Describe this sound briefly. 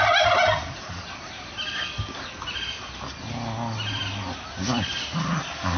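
Dogs growling and scuffling as they play-fight, in low intermittent rumbles.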